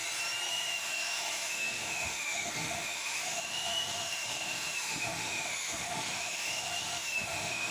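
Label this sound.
hand mixer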